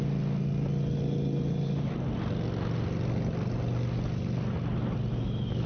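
Harley-Davidson V-twin motorcycle engine running steadily while riding, heard from the rider's seat with wind rushing over the microphone. The engine note steps a little lower about one and a half seconds in.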